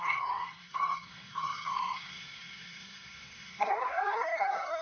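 A person whistles a short wavering tune for about two seconds. A battery-powered TrackMaster toy engine's motor then whirs steadily as it climbs the track, and a high voice cries out near the end.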